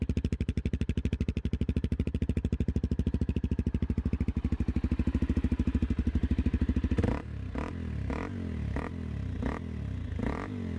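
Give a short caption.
Honda 650 dual-sport motorcycle's air-cooled single-cylinder engine running steadily at raised revs.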